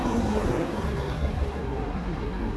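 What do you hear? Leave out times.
City street ambience: a steady low rumble of road traffic, with no single vehicle standing out.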